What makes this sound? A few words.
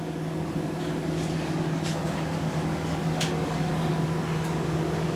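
machine hum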